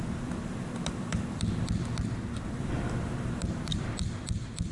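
Small hammer lightly tapping a tiny nail through a plywood gusset plate into the wooden rib's strips. There are five evenly spaced taps starting about a second in, a short pause, then another run of about six taps near the end.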